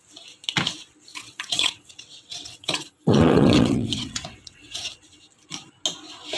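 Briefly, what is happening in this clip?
Water poured from a glass into semolina in a bowl.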